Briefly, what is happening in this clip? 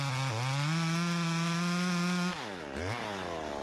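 Chainsaw revving to full throttle and held there, its pitch sagging slightly and dipping a few times as it cuts into the trunk.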